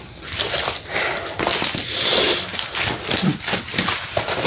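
Crinkling and rustling of a diamond-painting canvas and its clear plastic cover film being folded in the hands, with scattered small crackles and a longer rustle about two seconds in.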